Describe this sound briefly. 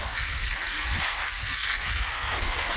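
Wind buffeting the phone microphone while skiing downhill, over a steady hiss of skis sliding on packed snow, with scattered short low thumps.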